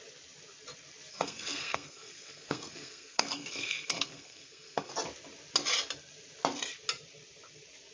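Slotted metal spatula stirring and scraping soaked chana dal with onion and tomato around a metal kadhai, six or seven strokes in the middle, over a faint steady sizzle from the pan.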